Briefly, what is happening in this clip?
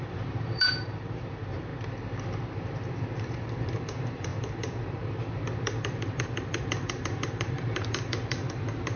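Metal spoon stirring batter in a ceramic bowl.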